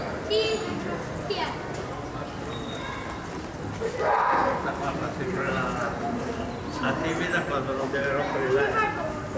Different perspectives: II D - Torre D'arese, Italy - life in the village - II - perspective D
Kids playing in a nearby house, some other kids arriving, some boys in the park area. In the background sounds from animals (perspective II A) and, more distant, a football training (perspective II C)
Torre D'arese Province of Pavia, Italy